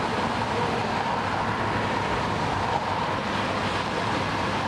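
Steady outdoor street ambience: an even hiss and rumble with a faint steady hum, no distinct events.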